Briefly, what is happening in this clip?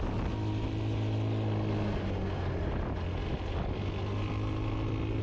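A motor vehicle's engine running steadily, its pitch shifting a few times.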